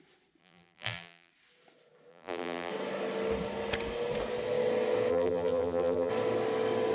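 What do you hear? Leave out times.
Inverter stick welder running.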